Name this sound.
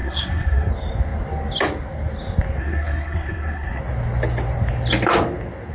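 metal parts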